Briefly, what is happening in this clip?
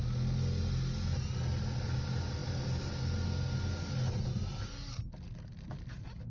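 DeWalt cordless drill boring through a boat's swim platform.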